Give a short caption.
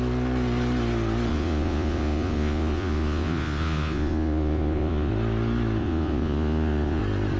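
KTM 350 XC-F single-cylinder four-stroke dirt bike engine under way.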